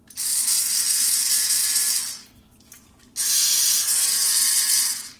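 Electric salt and pepper grinder's small motor and gear train whirring in two runs of about two seconds each, with a short pause between them and a steady pitch throughout. The motor still runs strongly: 'pretty powerful'.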